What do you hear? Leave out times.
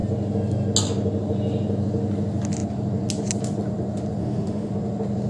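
Top-loading washing machine running normally with a steady motor hum.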